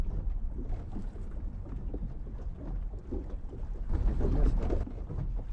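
Wind buffeting the microphone over water lapping against the hull of an anchored boat, with no engine running. A louder gust comes about four seconds in and lasts about a second.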